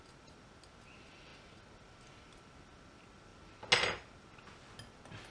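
A small whisk working batter in a glass bowl gives a few faint clinks. About three and a half seconds in comes a single sharp clatter of a metal kitchen utensil against the bowl or worktop, followed by a few light clicks.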